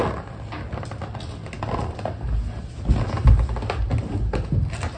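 Light handling noise from a rubber balloon held in a baby's hands: scattered faint taps and rubbing, with a few soft low thumps.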